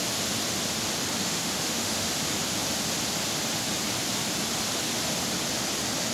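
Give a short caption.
Waterfall and rushing river water: a loud, steady rush of noise with no pauses.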